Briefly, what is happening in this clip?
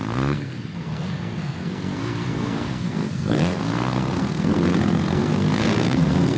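Motocross dirt bike engines revving hard and dropping off again and again as riders accelerate out of corners and over jumps, the pitch rising and falling many times.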